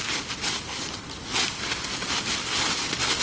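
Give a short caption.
Dry fallen leaves rustling and crunching as a dog romps and pounces through them: a dense, irregular crackle with a few louder crunches.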